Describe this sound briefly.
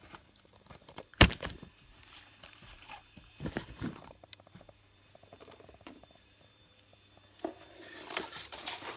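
Cardboard toy-set box and packaging being handled and shifted while rummaging through a pile of toys.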